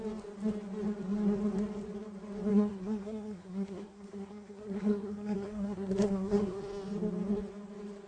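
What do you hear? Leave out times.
A honeybee colony buzzing on the comb: a steady, many-winged hum with its pitch near 200 Hz and overtones above, swelling and dipping in loudness.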